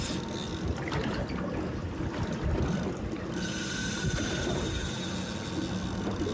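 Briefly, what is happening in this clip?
Water sloshing against the hull of a small fishing boat at sea, with wind on the microphone and scattered short clicks.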